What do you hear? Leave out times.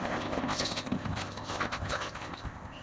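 Knocks and crunches of a motor scooter's plastic body being struck and dragged on the road, with a few sharp hits standing out over a dense, noisy background.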